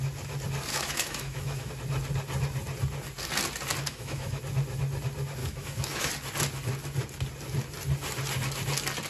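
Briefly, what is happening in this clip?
Japanese baren rubbed over tissue paper on a sheet laid on an inked woodblock, a continuous scratchy rubbing and paper rustle that rises and falls with each stroke.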